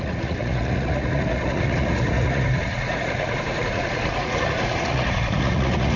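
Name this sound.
boat motor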